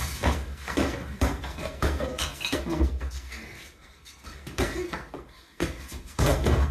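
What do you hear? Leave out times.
A ball being kicked and striking hands, the tile floor and the wall, mixed with scuffing footsteps and a child landing on the tiles during a dive.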